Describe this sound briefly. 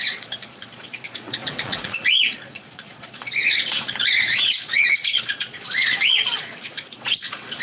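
A flock of lovebirds chirping: many short, high calls repeated over and over, with wing flaps as the birds fly to and from the perch.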